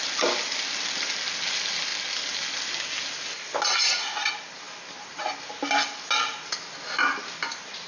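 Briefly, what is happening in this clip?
Sea bass fillets sizzling in a hot frying pan.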